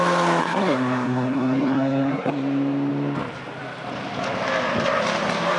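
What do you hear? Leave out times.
Turbocharged four-cylinder rally cars at full throttle, the engine note climbing in steps through the gears with a sharp crack at each shift, several times.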